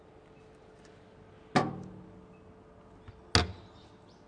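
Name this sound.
refrigerator door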